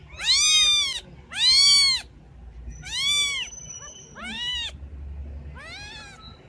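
A kitten meowing repeatedly: about six high-pitched meows roughly a second apart, each rising and then falling in pitch. The later meows are fainter.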